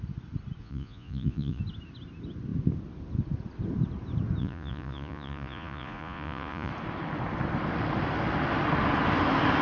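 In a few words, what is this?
vehicle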